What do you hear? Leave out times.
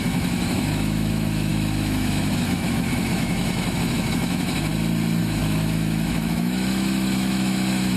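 ATV engine running as it rides over sand, its pitch rising and falling with the throttle.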